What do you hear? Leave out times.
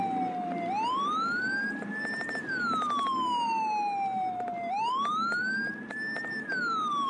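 Ambulance siren in its wail mode, heard from inside the ambulance's cab.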